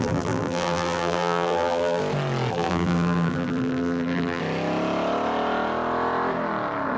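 Straight-piped big-block 427 V8 in a C2 Corvette launching hard from a stop with wheelspin, its exhaust note rising through the revs. There are two gear changes, the pitch dropping about two and a half seconds in and again about six and a half seconds in before climbing once more.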